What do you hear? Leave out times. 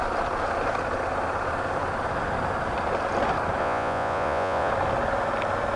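Road-vehicle noise.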